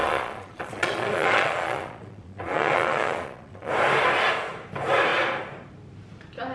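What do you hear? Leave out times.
Upturned bowls being slid and shuffled across a wooden tabletop: about seven rubbing swishes, one after another.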